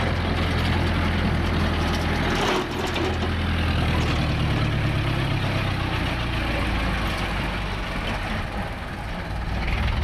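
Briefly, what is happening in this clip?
Small narrow-gauge diesel locomotive engines running at low revs.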